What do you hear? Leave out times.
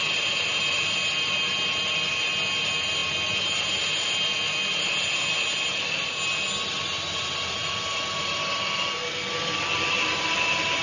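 Angle grinder with an abrasive disc grinding a steel pinion shaft as it spins in a lathe: a steady high whine over the hiss of grinding, with the lathe running underneath.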